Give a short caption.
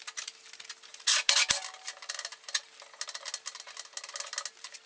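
Rag rubbing over a welded steel stand, with scraping and small knocks and several sharp metallic clanks as the steel shifts against the steel workbench.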